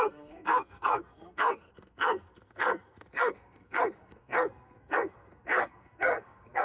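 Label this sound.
dog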